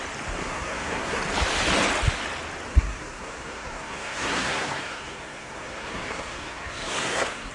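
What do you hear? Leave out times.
Small waves breaking and washing up onto a sandy beach.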